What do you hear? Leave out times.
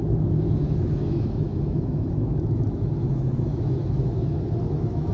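Steady road and engine noise inside a Toyota car's cabin while cruising on an expressway: an even low rumble with no distinct events.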